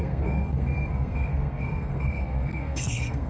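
A cricket chirping steadily, about three short chirps a second, over a low hum, with one brief hiss about three seconds in.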